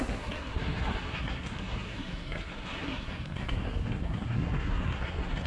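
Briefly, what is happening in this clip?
Wind buffeting the microphone of a camera on a mountain bike riding downhill, a steady rumble, mixed with the crackle and rattle of the bike rolling over a dirt trail.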